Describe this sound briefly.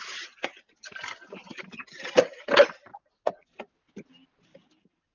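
Indistinct voices and household noises coming through students' open microphones on a video call.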